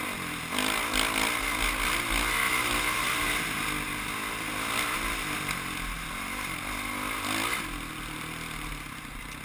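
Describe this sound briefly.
Dirt bike engine revving up and falling back again and again as the bike is ridden over rough ground, with clatter and scraping.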